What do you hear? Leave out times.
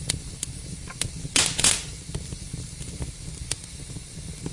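Wood fire crackling: irregular sharp pops and snaps, a few much louder than the rest, over a low, steady rush of burning flames.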